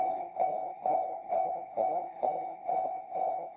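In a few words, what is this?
level crossing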